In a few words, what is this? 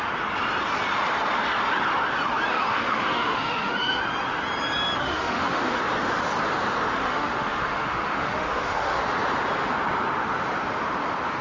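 police siren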